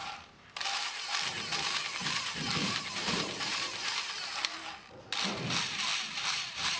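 Corded electric drill spinning a burnt exhaust valve against its seat with lapping paste in a Toyota 3S-FE cylinder head, its speed rising and falling. The drill stops briefly about half a second in and again about four and a half seconds in, then starts up again.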